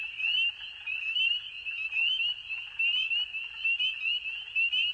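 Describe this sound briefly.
A dense spring chorus of many frogs calling at once: a steady mass of high, rapid, overlapping peeps.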